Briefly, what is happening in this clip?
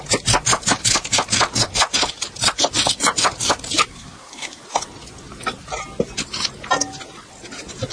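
A santoku knife slicing cabbage on a wooden cutting board: quick runs of knife strokes cutting through the leaves and tapping the board, with short pauses between the runs.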